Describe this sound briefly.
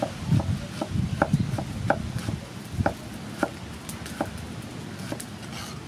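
Steel cleaver chopping bamboo shoot strips on a wooden chopping board.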